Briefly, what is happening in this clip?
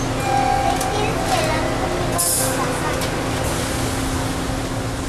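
Inside a subway car at a station stop: a steady low hum from the car's equipment under the chatter of passengers.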